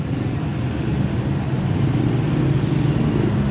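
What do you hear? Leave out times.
Road traffic: a motor vehicle's engine running close by with a steady low hum.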